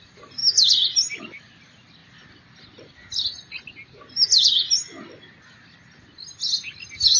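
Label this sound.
songbird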